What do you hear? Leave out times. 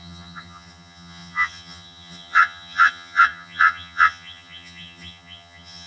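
Wild turkey yelping.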